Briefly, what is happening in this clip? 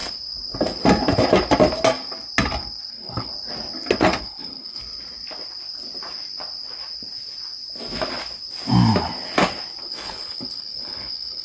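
A steady, high-pitched insect trill runs throughout.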